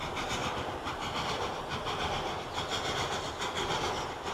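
Steam-hauled freight train climbing a gradient behind an ex-LNER V2 class 2-6-2 locomotive, No. 60827: a steady rumble with a quick, even rhythm running through it.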